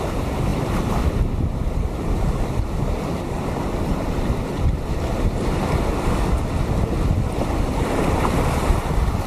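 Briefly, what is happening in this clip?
Small ocean waves washing in among rocks and running up the sand.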